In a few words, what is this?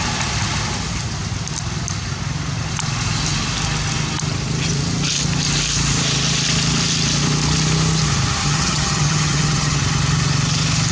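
engine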